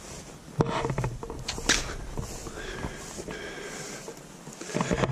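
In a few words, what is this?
handling noise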